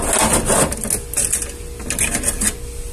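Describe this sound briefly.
Metal air fryer basket knocking and clicking against the wire racks of an oven-style air fryer as it is slid in and its clip-on handle is unhooked.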